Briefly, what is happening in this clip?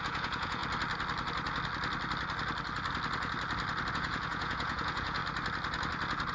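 Petter-type single-cylinder diesel engine driving a tubewell pump, running steadily with a fast, even knocking beat, alongside the steady rush of pumped water pouring from the outlet pipe.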